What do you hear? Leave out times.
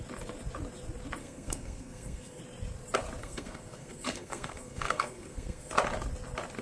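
Small hard dried clay balls clacking against each other and the plastic tub as a hand sorts through them.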